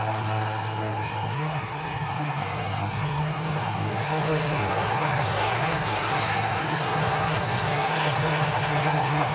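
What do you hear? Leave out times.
John Deere 8800 self-propelled forage harvester running under load while picking up and chopping grass, together with the John Deere tractor driving alongside it: a steady engine drone with a broad rushing noise above it.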